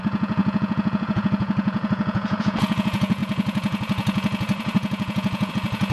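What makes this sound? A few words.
small engine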